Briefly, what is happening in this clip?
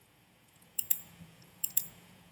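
Computer mouse clicks.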